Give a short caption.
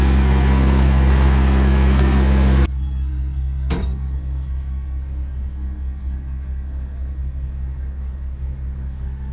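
Semi-truck's diesel engine idling close by with a loud, steady low hum.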